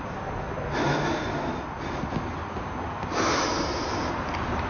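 A man's breathing, faint: two breaths, one about half a second in and a slightly longer one about three seconds in.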